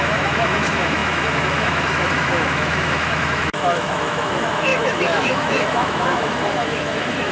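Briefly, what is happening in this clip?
A vehicle engine idling steadily.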